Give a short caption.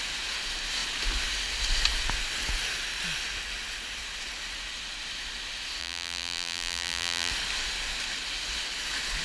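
Whitewater rapids rushing around a kayak, a steady roar of churning water that swells and eases, with low rumbling buffeting on the microphone.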